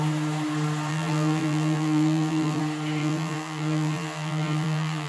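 Cordless random orbital sander running steadily against a wooden speaker-cabinet panel: a loud, even motor hum over a sanding hiss. It starts to wind down, falling in pitch, at the very end.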